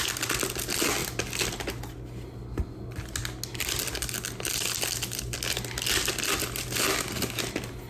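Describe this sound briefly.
Plastic wrapping on trading card boxes being handled by hand, crinkling and tearing in bursts with short pauses between them.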